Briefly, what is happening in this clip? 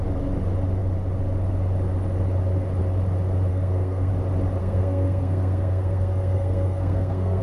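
Cessna 208 Caravan's PT6A turboprop engine and propeller at takeoff power, a steady loud drone heard from inside the cockpit through the takeoff and climb-out.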